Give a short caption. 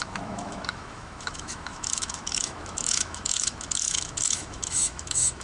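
Hand-squeezed trigger-sprayer pump drawing engine coolant out of an overfilled reservoir and squirting it into a plastic bottle.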